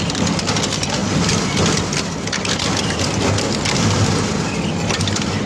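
Twin-shaft shredder's hooked steel cutters tearing through rusty scrap sheet metal: a dense, continuous crackle of crunching and snapping over a low drone from the drive.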